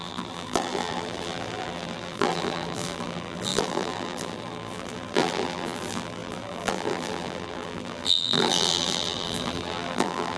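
Tennis rally on an indoor hard court: sharp pops of the ball off the rackets and off the court about every one and a half seconds, echoing in the hall. Short high squeaks of shoes on the court come in between, loudest about eight seconds in.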